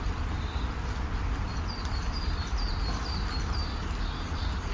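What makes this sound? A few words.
ambient noise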